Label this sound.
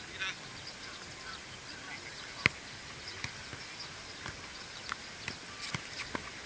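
ball kick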